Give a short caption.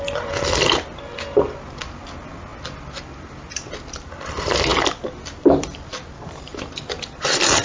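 A person slurping noodles and spicy noodle soup.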